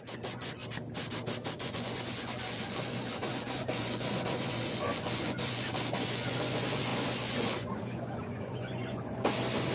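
Clear coat being sprayed onto a car wheel rim: a paint spray hiss in short spurts at first, then steady. It drops off about seven and a half seconds in and comes back briefly near the end.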